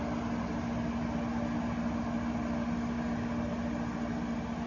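Steady machinery drone of a 30-ton Addison rooftop HVAC unit running: a low rumble with a constant hum.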